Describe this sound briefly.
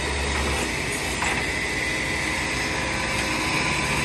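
A truck engine running steadily.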